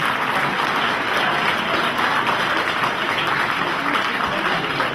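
Theatre audience applauding, a steady dense clapping that keeps up evenly throughout.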